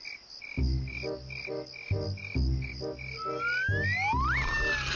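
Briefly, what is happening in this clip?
Night-time cricket chirping: a steady run of evenly spaced high chirps.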